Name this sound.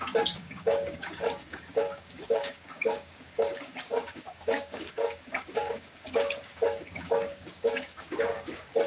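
water drip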